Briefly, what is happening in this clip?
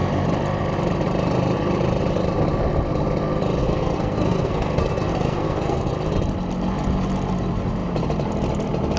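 1988 Yamaha RD135Z two-stroke motorcycle engine running under way.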